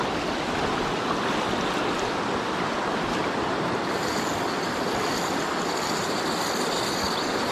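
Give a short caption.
Rushing river rapids: the steady roar of fast white water over rocks.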